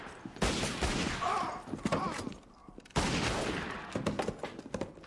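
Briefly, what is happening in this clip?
Revolver gunfire in a close-range shootout: several sharp shots.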